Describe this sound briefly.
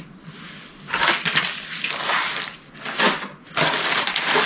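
Clear plastic zip-lock bag crinkling in the hands as it is handled and opened, in irregular crackly bursts.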